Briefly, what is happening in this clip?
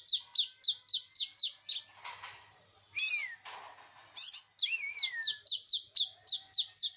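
Kinoi leafbird singing.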